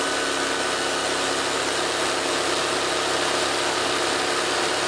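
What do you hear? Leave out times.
Jigsaw running steadily as its blade saws across a yew board, working through the board's hard centre.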